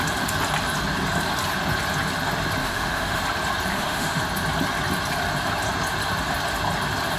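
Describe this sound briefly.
Kitchen faucet running steadily into a sink.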